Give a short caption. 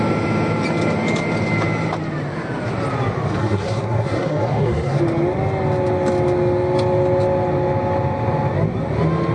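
John Deere 8530 tractor's six-cylinder diesel running under load, heard from inside the cab, with a steady whine over the engine note.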